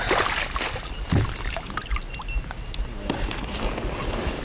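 A landing net holding a big flathead being handled aboard a plastic kayak: irregular knocks, clicks and rattles, the loudest knock about a second in.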